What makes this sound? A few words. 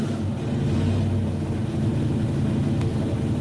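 truck engine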